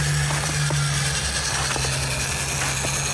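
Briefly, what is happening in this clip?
Small electric hobby-grade RC truck driving over snowy grass: its motor and gears whine, the pitch rising and falling with the throttle, with scattered sharp clicks and knocks from the chassis over bumps.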